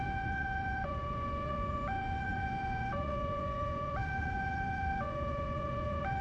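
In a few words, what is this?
crossing alarm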